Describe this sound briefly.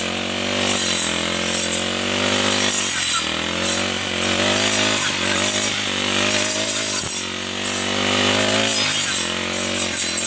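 Four-stroke brush cutter fitted with a circular saw blade, running at high throttle and cutting into thick shrubs.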